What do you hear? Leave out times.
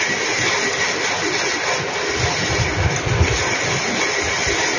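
Steady background hiss.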